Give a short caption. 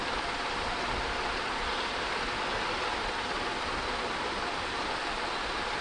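Steady background hiss from an open microphone, with a few faint low thumps.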